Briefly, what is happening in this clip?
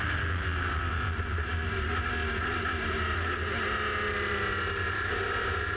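Onboard sound of an LMPC prototype race car's Chevrolet V8 running hard on track, heard from the open cockpit. The revs rise and fall through the gears.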